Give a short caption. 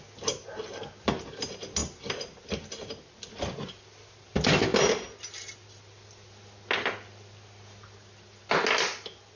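Steel tools and small valve-train parts from a Honda CT110 cylinder head clinking and clattering on a workbench as a valve spring compressor, valve springs, retainers and keepers are handled and set down. Scattered light clicks run throughout.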